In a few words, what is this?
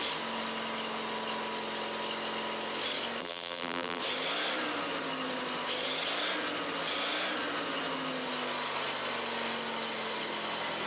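small engine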